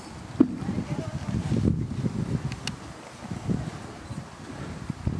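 Indistinct, low murmuring voices with wind on the microphone, in an uneven low rumble.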